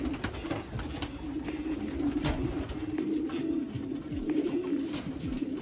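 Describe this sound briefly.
Racing pigeons cooing continuously in a loft, several birds overlapping in a low, wavering drone. Scattered short claps of wing flaps sound as birds take off and land.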